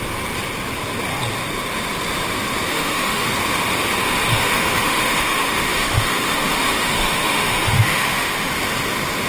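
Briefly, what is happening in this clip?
Whitewater rushing and churning around a kayak playing in the hole at the foot of a rapid, a steady wash of water noise broken by a few short low thumps.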